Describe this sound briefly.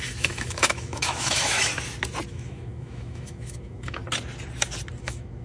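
Paper pages of a handmade junk journal being turned and handled: irregular rustling and scraping of paper, with a few sharp clicks, over a faint steady low hum.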